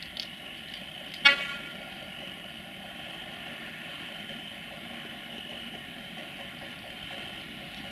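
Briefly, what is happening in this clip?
Short toots of a locomotive horn.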